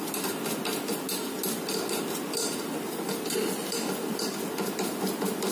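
Irregular small clicks and light metallic knocks from a pop filter and its gooseneck clamp being handled and swung into position on a metal microphone boom arm, with the sharpest knocks around two and a half and three and a half seconds in.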